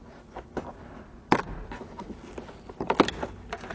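Plastic trim clips snapping free as an overhead interior trim panel is pried and pulled down: a few light clicks, a sharp snap about one and a half seconds in, then a cluster of clicks and plastic rattling near three seconds in.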